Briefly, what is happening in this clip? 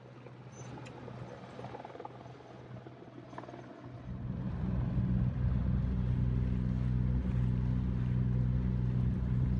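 Boat engine running with a steady low hum.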